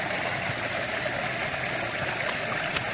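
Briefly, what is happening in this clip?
Mountain stream rushing steadily over rocks.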